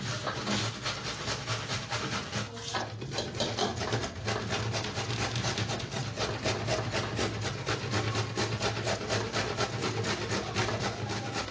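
Carrots being grated by hand on a flat stainless steel grater into a steel bowl: quick, steady, repeated scraping strokes.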